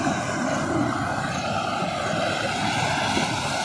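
Muddy floodwater rushing steadily through a breach in an earthen canal bank and pouring out through the gap.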